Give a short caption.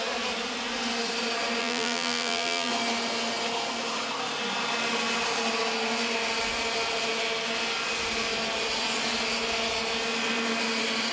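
Two-stroke racing kart engines running with a steady, high-pitched buzz that holds a nearly constant pitch.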